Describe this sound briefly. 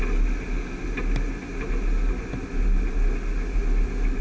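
Steady drone of farm machinery as a John Deere combine unloads grain from its auger into a moving grain cart, over a fluctuating low rumble.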